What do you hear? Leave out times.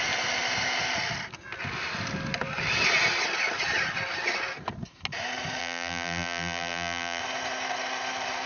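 Remote-control model dump truck's electric drive whining steadily, cutting out and picking up again a few times.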